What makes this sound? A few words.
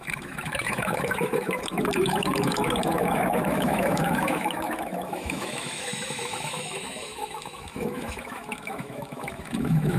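diver bubbles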